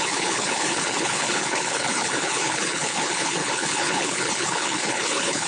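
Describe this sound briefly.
Heavy rain pouring down onto pavement and standing water, a steady hiss dense with fine drop splashes. A faint steady hum sits underneath.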